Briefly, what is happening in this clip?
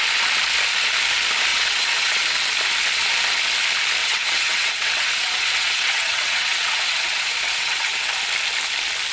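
Chicken pieces frying in hot oil in a wok: a steady sizzle that slowly gets quieter.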